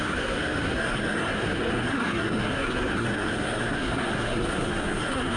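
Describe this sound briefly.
HM Coastguard AgustaWestland AW139 helicopter hovering low overhead during a winch transfer.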